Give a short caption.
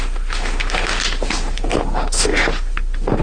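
A large white sheet rustling and crackling as it is lifted, unfolded and spread out by hand, with a few knocks in among it, over a low steady hum.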